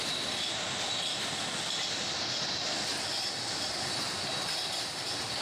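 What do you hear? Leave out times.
Tin cans clattering and rattling against each other as they ride along the chain conveyors of a running canning line, with a continuous machine din and a steady high whine.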